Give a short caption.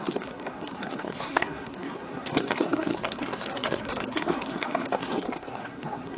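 Irregular clicks, knocks and rattles over a steady low rumble inside a van rolling slowly across rough pasture.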